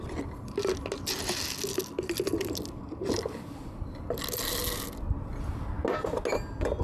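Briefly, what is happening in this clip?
Camp cookware and utensils being handled: irregular clinks, knocks and taps, with a few short hissing rushes.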